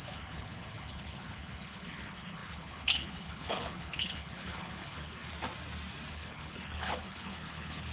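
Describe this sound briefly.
Insects droning steadily at a high pitch.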